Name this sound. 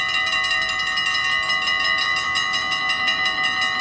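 level crossing bell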